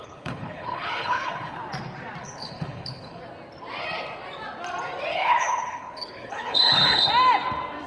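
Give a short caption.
Basketball game in a gymnasium.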